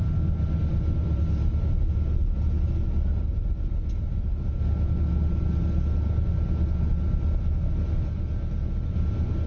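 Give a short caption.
Steady low rumble of a moving vehicle heard from inside its cabin, with a faint constant whine above it.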